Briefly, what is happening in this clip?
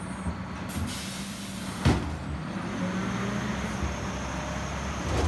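Mack front-loader garbage truck emptying a dumpster: the diesel engine runs under load to drive the hydraulic arms lifting the steel container over the cab and lowering it again.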